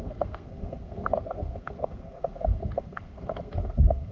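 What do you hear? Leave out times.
Flowing stream heard underwater.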